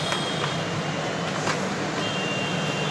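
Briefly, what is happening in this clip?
Light plastic clicks of wire connectors being pushed onto and handled on TV circuit boards.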